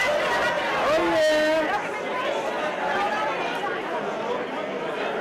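Crowd chatter on a red-carpet press line, with loud, drawn-out shouted calls, one right at the start and another about a second in.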